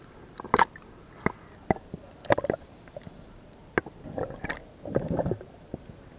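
Water gurgling and sloshing around a camera at the waterline as a diver in a rubber diving suit goes under. There are a few sharp knocks and clicks in the first three seconds, then two gurgling bursts about four and five seconds in.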